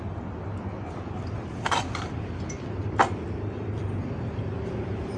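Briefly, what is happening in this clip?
A small shovel knocking and scraping against a plastic basin as chopped grass is scooped in.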